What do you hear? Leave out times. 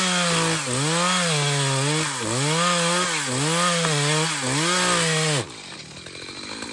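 Two-stroke chainsaw cutting through a fallen oak trunk, its engine pitch repeatedly dropping and rising as the chain bites into the wood.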